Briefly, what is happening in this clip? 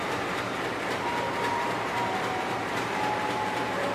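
GE U18C (CC 201) diesel-electric locomotive's engine running at idle.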